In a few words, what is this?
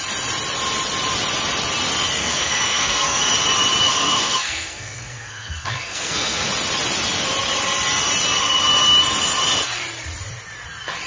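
circular saw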